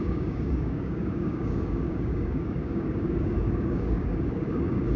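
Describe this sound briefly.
A Seoul Subway Line 5 electric train heard from inside the car as it runs through the tunnel: a steady roar and rumble of wheels on rails.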